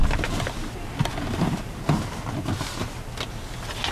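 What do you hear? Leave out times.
Hands folding and creasing a sheet of origami paper: crisp rustles and scrapes as fingers run along the folds and unfold the pleats.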